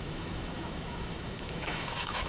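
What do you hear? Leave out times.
Handling noise as a camera is moved.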